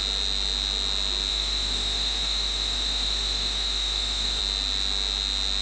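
Steady high-pitched electrical whine with a low hum underneath, unchanging throughout: background noise of the sound and recording system.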